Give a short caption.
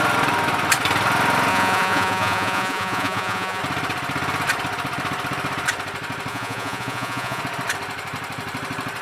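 Briggs & Stratton Intek 20 hp lawn tractor engine running.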